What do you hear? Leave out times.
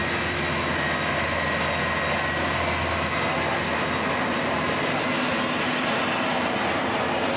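Maxxi Bimo 102 crawler combine harvester's engine running as the machine drives slowly along on its tracks, a loud, steady mechanical din.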